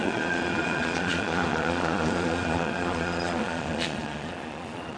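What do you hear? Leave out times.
Bombardier M5000 light-rail tram passing close on street track: steady running rumble of wheels and traction gear with a thin high whine and a few sharp clicks.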